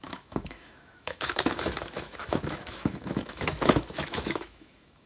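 Packaging crinkling and rustling, with light knocks of cardboard boxes, as hands rummage through a box of wrapped cosmetics. The crackling thickens about a second in and stops near the end.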